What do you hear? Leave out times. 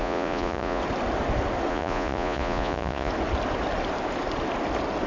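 Shallow river water running over a stony bed: a steady, even rush of flowing water.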